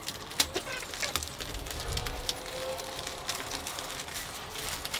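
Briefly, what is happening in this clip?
Newspaper rustling and crinkling while grilled calçots are laid on it for wrapping, with many small crackles and taps.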